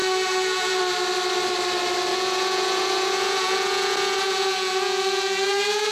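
Electric motors and propellers of an MXP230 quadcopter whining steadily in flight: one pitched hum with many overtones that drifts slightly up and down with the throttle, rising a little about five and a half seconds in.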